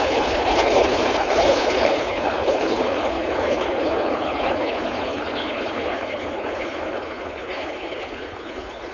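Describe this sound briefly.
Passenger train passing the level crossing.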